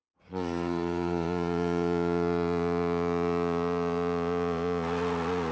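Ice hockey goal horn sounding one long, deep, steady blast that starts about half a second in. About five seconds in, its upper tones fade as a noisy rush joins it.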